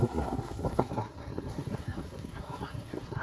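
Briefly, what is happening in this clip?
Wind buffeting the camera microphone in irregular gusts, with a low rumble.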